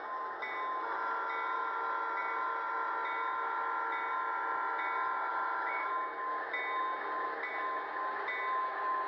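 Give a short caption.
Tsunami sound decoders in an HO-scale B&O EMD E-unit pair playing diesel locomotive sound as the model passes.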